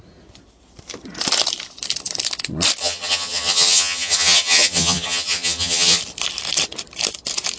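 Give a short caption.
Foil Pokémon booster pack crinkling and tearing as it is worked open, a stubborn "feisty" one.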